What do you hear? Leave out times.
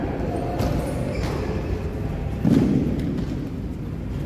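Badminton play in a large echoing hall: a few sharp knocks of rackets hitting the shuttlecock.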